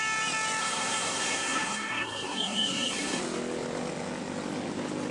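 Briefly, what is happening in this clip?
Enduro motorcycle engines running and revving amid a crowd's chatter.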